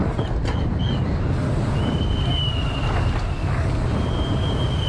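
Wind buffeting the camera on a downhill mountain bike at speed, with the tyres rumbling on asphalt. A thin, high, steady squeal sounds twice over it, each time for about a second.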